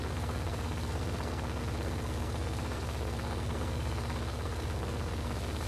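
Hardcore techno: a loud, very fast, unbroken roll of deep drum hits under a steady held tone, cutting in and out abruptly.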